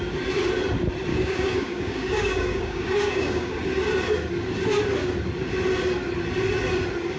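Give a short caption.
Coal hopper wagons of a long freight train rolling past: a steady rumble of steel wheels on rail, with a constant whine running through it and a rhythmic clacking that keeps repeating.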